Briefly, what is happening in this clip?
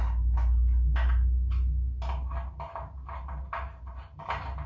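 Plastic safety guard being screwed onto a string trimmer head with a small hand tool: a run of irregular small clicks, scrapes and plastic knocks, over a steady low hum.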